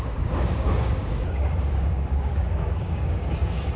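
Docklands Light Railway train running, heard from inside the carriage: a steady low rumble.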